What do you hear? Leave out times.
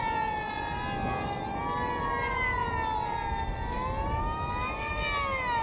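Several Q40 pylon-racing model airplanes' two-stroke glow engines running at full throttle, a high overlapping whine whose pitch rises and falls over and over as each plane passes on the course.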